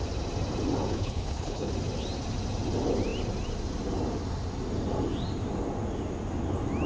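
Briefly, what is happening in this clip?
Open-air ambience: a steady low rumble.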